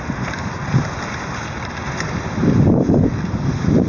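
Wind rushing over a handheld camera's microphone as it moves along on a bicycle: a steady rush, with a louder rumbling buffet in the second half.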